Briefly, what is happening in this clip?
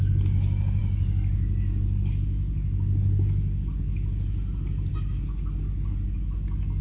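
A steady low mechanical hum runs throughout.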